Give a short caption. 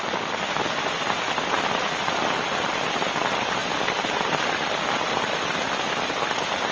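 Heavy rain falling steadily in an even, unbroken downpour.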